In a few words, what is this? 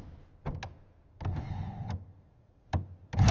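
cockpit controls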